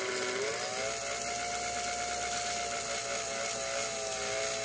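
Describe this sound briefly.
Small electric motor of a watchmaker's lathe whining as it spins a screw held in its collet.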